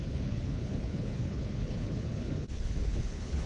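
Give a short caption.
Steady low road rumble inside a moving car's cabin.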